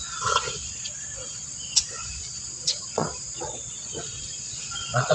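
Light metallic clicks and knocks from engine parts being handled on an open cylinder head, two sharp ones about a second apart near the middle, over a faint steady high-pitched background trill.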